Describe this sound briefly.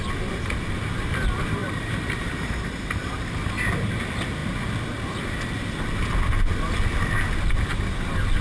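Wind buffeting the microphone as a low rumble, with faint voices of people around and a few sharp knocks.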